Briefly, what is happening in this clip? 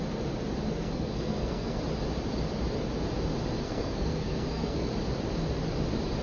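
Steady rushing hiss from the launch pad of a fuelled Falcon 9 rocket.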